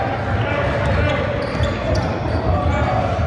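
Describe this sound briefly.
Basketball game in a large gymnasium: a steady hubbub of players' and spectators' voices echoing in the hall, with a basketball bouncing on the hardwood and short knocks and clicks of play throughout.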